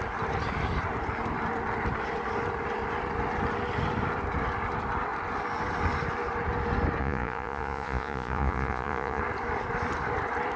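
Electric fatbike with a 48 V 1000 W conversion kit riding fast on asphalt near its top speed of about 38 km/h. Wind rushes over the microphone with a low rumble, and a steady hum runs underneath.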